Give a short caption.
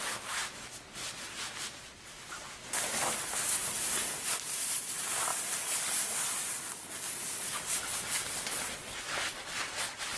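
Necktie fabric sliding and rustling against itself and the shirt collar as the tie is knotted, right up against the microphone, with many small scratchy ticks.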